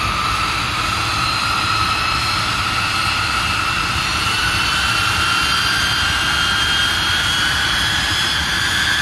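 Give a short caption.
B-52H's eight TF33 turbofan engines spooling up.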